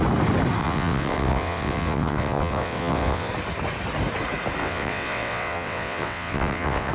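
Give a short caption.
Steam locomotive 34028 Eddystone, a rebuilt Southern Railway West Country class 4-6-2, passing with its train, the wheels clattering over the rail joints.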